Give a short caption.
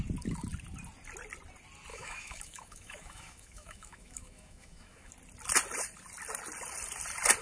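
Water splashing and trickling as a wet cast net is gathered up out of shallow water and water runs off its mesh.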